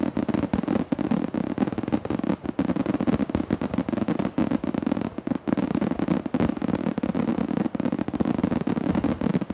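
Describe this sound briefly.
Aerial fireworks display.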